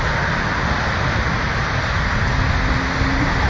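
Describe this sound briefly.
Wind noise on the microphone of a camera mounted on a Slingshot ride capsule, a steady rumble.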